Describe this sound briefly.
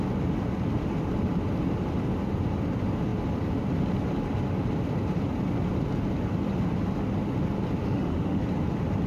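Car travelling at steady highway speed: constant tyre and road noise with the engine running underneath, heaviest in the low end and unchanging throughout.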